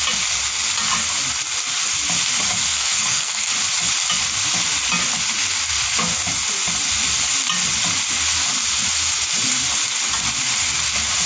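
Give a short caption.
Sliced peppers, carrots and green beans sizzling in a hot pan while a wooden spatula stirs and scrapes through them in scattered small clicks.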